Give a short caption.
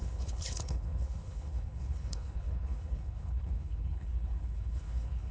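Wind buffeting the microphone in a steady low rumble.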